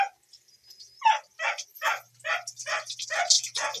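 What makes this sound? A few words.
dog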